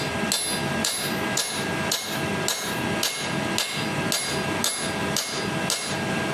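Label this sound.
hammer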